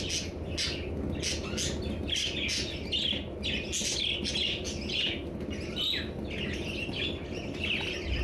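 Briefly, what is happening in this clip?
Several budgerigars chattering, with a continuous stream of short chirps, warbles and squawks.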